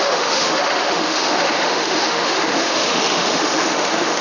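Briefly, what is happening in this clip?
Ryko Velvet Touch 2000 car wash's red cloth brushes spinning over the car, slapping and swishing across the windshield amid spraying water, heard from inside the car.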